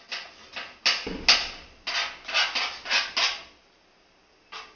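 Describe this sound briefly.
A steel spoon clinking and scraping against a small steel bowl and the rim of an aluminium pot as ground coconut paste is scooped into the curry.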